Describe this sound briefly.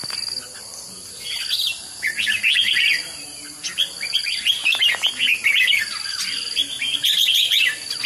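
Red-whiskered bulbul singing.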